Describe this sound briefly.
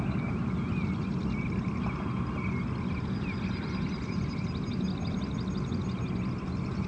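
Roadside ambience with birds chirping.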